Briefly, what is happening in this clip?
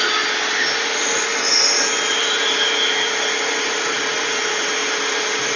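CNC router spindle with a 1-inch bit running at a steady high whine while it is jogged across a walnut slab, surfacing it on a shallow first pass.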